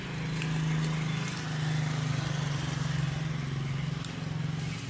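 A road vehicle's engine running with a steady low hum that swells in level about half a second in and again around two seconds in.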